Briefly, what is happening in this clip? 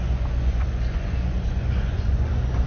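Steady low wind rumble on the microphone of a moving rider, over the sound of slow car traffic alongside.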